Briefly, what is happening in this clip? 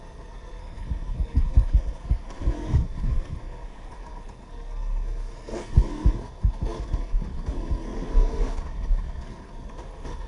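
KTM 300 XC-W two-stroke single-cylinder dirt bike engine revving up and down under way, with frequent low thumps and rattles from the bike over the rough trail.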